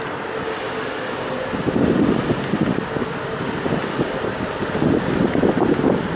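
Wind buffeting the microphone on an open ship's deck at sea, growing rougher and gustier about two seconds in, over a faint steady hum.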